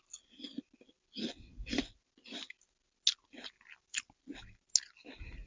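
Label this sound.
chewing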